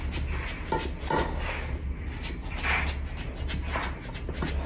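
A thin cake-release tool scraping and clicking against the inside wall of a tube cake pan as it is worked around the edge to loosen a cooled angel food cake. Irregular small clicks and scrapes, with one sharp tap about one and a half seconds in.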